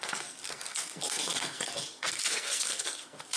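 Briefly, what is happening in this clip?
Freeze-dried bread slices, now dry and crisp, crunching and crackling as they are broken apart by hand.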